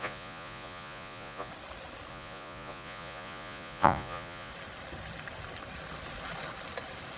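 Hot oil sizzling faintly in a frying pan as pinwheel dough puffs fry, with a few light clicks of a slotted spoon against the pan. The sharpest knock comes about three and a half seconds in.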